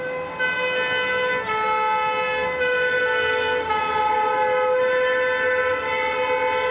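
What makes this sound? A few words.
siren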